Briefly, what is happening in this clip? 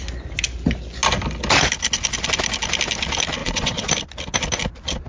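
Ratchet wrench clicking as a seatbelt anchor bolt is run in and tightened.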